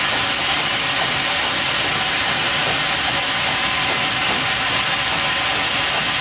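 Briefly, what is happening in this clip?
1898 Blanc-Misseron steam locomotive heard from its footplate while under way: a loud, steady hiss and running noise with no breaks.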